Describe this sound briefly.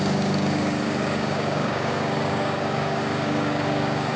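Honda HRR216VKA self-propelled gas lawn mower's 160 cc single-cylinder engine running steadily under load as it cuts grass.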